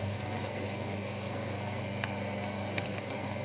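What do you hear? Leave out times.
The hydraulic pump of a homemade electric mini excavator hums steadily while a root-ripper attachment tears tree roots out of a stump.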